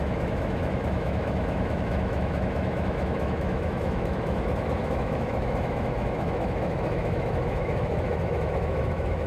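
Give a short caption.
Diesel engines of an EMD E9Am locomotive (two EMD 12-645 prime movers and a Cummins KTA19 generator engine) running steadily, heard from inside the engine room as a loud, even, churning drone.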